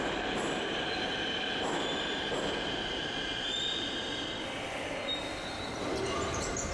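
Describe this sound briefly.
Kyiv metro train pulling into the station and braking.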